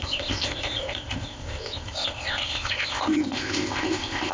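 Chickens clucking and giving short high chirps while they peck cracked corn from a plastic feeder, with many quick sharp taps of beaks on the feeder tray.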